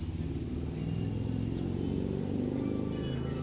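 A motor vehicle's engine running close by, swelling to its loudest about two and a half seconds in and then easing off as the vehicle passes.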